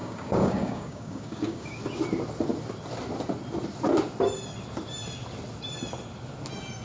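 BLC2 ball powder burning slowly with a small open flame. There is a sharp snap about half a second in and a softer pop about four seconds in. In the second half a bird calls in a run of short repeated notes.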